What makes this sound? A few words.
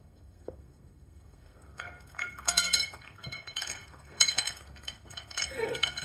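plate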